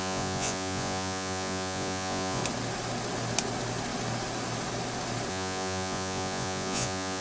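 A few sharp computer mouse clicks, spaced a second or more apart, over a steady low electrical hum.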